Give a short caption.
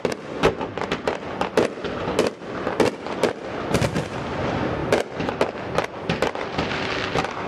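Fireworks going off, a string of sharp bangs and crackles over a steady background wash.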